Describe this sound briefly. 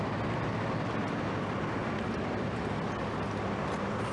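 Road traffic: vehicles running and passing, with a steady engine hum underneath.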